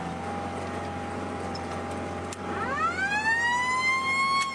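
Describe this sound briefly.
Lada Niva VAZ-2121 climbing a dirt track off-road, heard from inside the cabin: engine and drivetrain run under load with road noise.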